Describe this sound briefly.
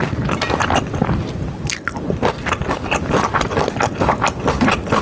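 Close-miked eating of spicy stir-fried yakisoba noodles: a run of wet chewing and mouth smacks.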